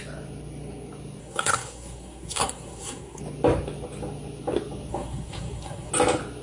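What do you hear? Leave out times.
Close-miked mouth sounds of a person chewing food: irregular sharp clicks and wet smacks, a few at a time, with pauses between, over a steady low hum.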